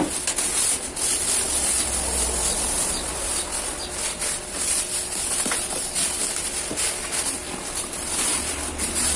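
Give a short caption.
A plastic bag crinkling and rustling as it is pulled and tucked over a standing fan's grille, with scattered faint clicks and taps.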